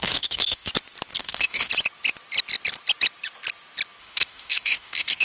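Irregular clicks, taps and rustles of hands handling a clear plastic orb shell, a circuit board and wires on a workbench. A faint steady high tone runs under it for a couple of seconds midway.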